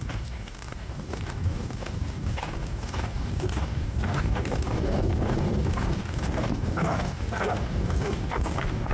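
Horses cantering on grass: a steady run of hoofbeats on turf over a low rumble, growing to its loudest about halfway through.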